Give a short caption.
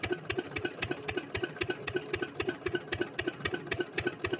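Old 8 hp Lister-type single-cylinder diesel engine running steadily while driving a belt-driven water pump, with a fast, even beat of firing strokes.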